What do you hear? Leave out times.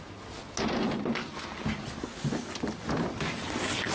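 Handling noise: the rustle of a heavy coat and fur hat with many short knocks, clicks and crackles as a door to the outside is opened and the man moves out onto the balcony.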